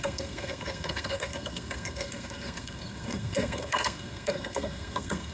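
Light, irregular clicking and ticking of a metal boot luggage rack's clamp bracket being fitted and tightened onto a car's boot lid edge, with two sharper clicks about half a second apart a little past the middle.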